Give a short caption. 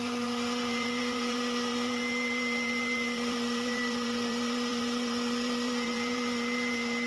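Homemade vacuum cleaner driven by a blender motor with a sheet-zinc fan, running at a steady full speed with an even, high motor whine while its suction hose is tested. The suction is fairly strong.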